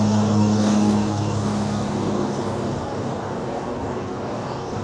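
Distant road traffic: a low, steady engine drone that fades away over the first two or three seconds, over a continuous wash of traffic noise.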